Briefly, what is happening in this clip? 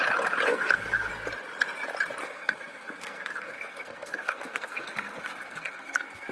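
John Deere 12V battery-powered ride-on toy tractor driving along a concrete sidewalk: its electric motor and gears whine steadily while the hard plastic wheels rumble and click over the concrete.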